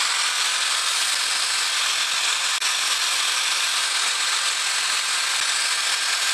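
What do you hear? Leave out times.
Electric angle grinder running steadily at full speed.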